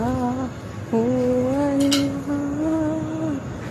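A single voice chanting a slow devotional zikr of 'Allah' in long, hummed held notes. The notes break off briefly about a second in and again just before the end.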